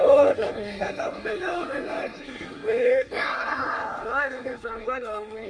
Sinazongwe, Zambia - Voices singing in the dark...
walking home in the evening from Zongwe FM studio at Sinazongwe Primary, i hear singing by many voices in the dim light... i come closer and linger for a moment among the groups of young people... there had been a choir rehearsal at the Adventist church... now choir folk is still lingering in small groups continuing with their singing...
Southern Province, Zambia, 28 July 2018